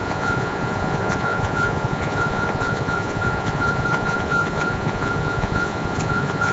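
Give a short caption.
Samsung Comeback phone's key tones as a message is typed on its QWERTY keyboard.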